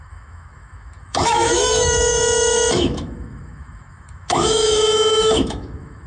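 Dump trailer's 12-volt electric hydraulic pump switched on twice from the wireless remote: two short runs, about a second and a half and then about a second, each starting with a sharp jolt into a steady whine and winding down after it cuts off.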